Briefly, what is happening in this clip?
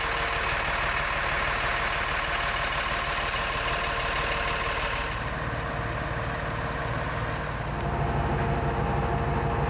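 The Mercedes diesel engine of a 2006 Freightliner M2 box truck idling steadily, with a steady high whine over the engine note.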